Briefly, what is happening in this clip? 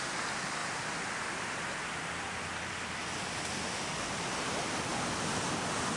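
Steady rushing of surf washing onto a sandy beach.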